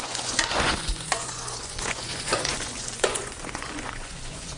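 Snow peas and sugar snap peas sizzling in olive and sesame oil in a nonstick pan as they are stir-fried, with the spatula knocking and scraping against the pan every half-second to second. The sizzle slowly fades.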